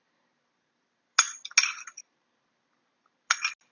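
Metal fork clinking against a small glass bowl while stirring beaten egg: a quick run of clinks about one and a half seconds in, and a shorter one about three and a half seconds in.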